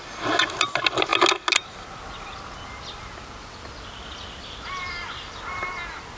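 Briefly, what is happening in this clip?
Clattering and knocking of a shotgun being handled in a camouflage-net hide.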